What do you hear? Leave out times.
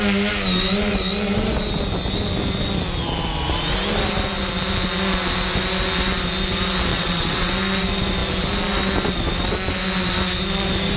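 Quadcopter drone's electric motors and propellers buzzing steadily, heard close up from the drone's own camera, the pitch wavering slightly as it manoeuvres.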